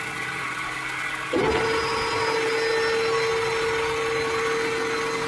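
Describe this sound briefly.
Small DC motors of a homemade miniature borewell drilling rig running with a steady whine over a hiss.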